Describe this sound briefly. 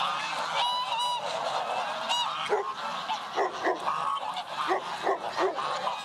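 A large flock of white domestic geese honking, many short calls overlapping at once without a pause.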